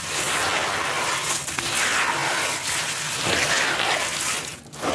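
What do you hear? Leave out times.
Hands crumbling and squishing grainy red dirt clay in a plastic tub, a dense gritty crunching mixed with wet squelches.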